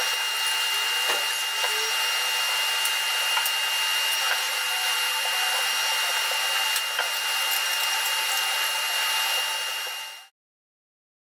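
Steady whir of running machine-shop machinery, with a few light metallic clicks and knocks as a steel plate is clamped on the milling machine's table. It fades out to silence near the end.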